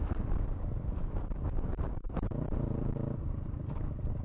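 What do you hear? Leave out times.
Honda CBR125R's small single-cylinder four-stroke engine running while the motorcycle is ridden.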